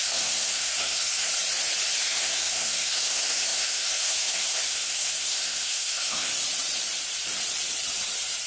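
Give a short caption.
Wet, blanched chicken pieces sizzling in hot oil with whole spices in a steel saucepan, a steady hiss of frying and steam that slowly fades.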